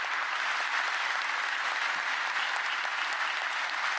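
Steady applause from a large audience in a big hall, many people clapping at once.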